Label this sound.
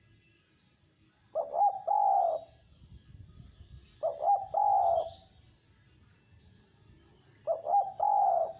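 dove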